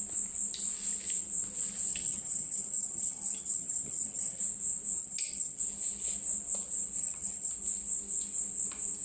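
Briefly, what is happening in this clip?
A cricket chirping steadily in fast, even pulses, with faint scattered clicks and a low steady hum underneath.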